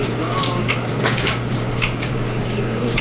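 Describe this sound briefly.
A steady low electrical hum, with scattered faint clicks and faint indistinct talk in the background.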